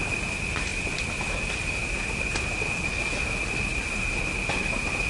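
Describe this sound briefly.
Insect ambience: a steady high-pitched trill over a faint hiss.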